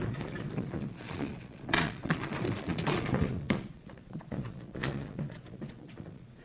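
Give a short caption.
Irregular thumps and knocks on a stage: feet stamping and running on the floorboards, and a metal folding chair being handled and set down.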